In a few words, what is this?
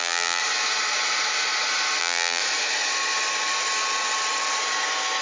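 hair dryer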